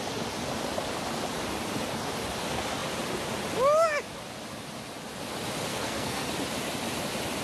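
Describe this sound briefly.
Muddy flash-flood water rushing in a steady torrent.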